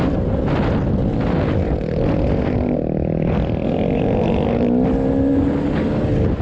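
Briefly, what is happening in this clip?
A motor running, its pitch rising and falling a little, over a heavy low rumble.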